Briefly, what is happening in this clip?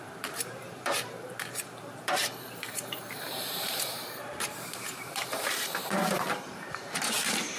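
A scoop knocking and scraping against a metal taho bucket while silken tofu is scooped into plastic cups: scattered sharp clinks and taps.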